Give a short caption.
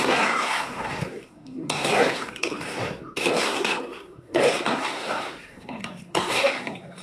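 Steel spoon stirring and scraping against a pot as it mixes raw fish pieces with wet onion masala and spice powders, in repeated uneven strokes with short pauses between.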